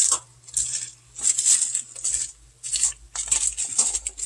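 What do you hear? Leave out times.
Plastic-gloved hand kneading and tossing dressed spring cabbage (bomdong) leaves in a glass bowl: repeated soft, wet rustling and crinkling strokes.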